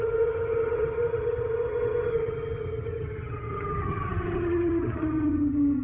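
Yamaha R6's inline-four engine running at high, steady revs, then falling in pitch from about three and a half seconds in as the revs come down.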